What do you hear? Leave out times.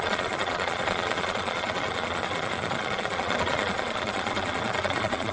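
Benchtop metalworking machine motors running.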